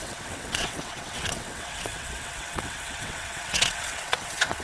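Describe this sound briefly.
Road bikes rolling in a group, heard from a camera mounted on a bike: a steady rushing hiss of tyres and air with several sharp clicks and knocks.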